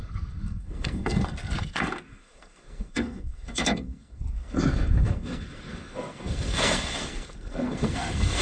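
Gear handled inside a metal boat: a few sharp knocks and clatters as a hand reaches under a seat, the loudest about three and a half seconds in, then two longer bursts of rustling near the end.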